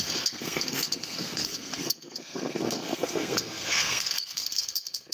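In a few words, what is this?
skis on snow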